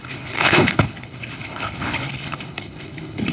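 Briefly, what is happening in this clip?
Kitchen knife slicing a head of raw cabbage on a plastic cutting board: irregular crunching cuts with the blade knocking on the board, coming in quick runs as the cabbage is shredded.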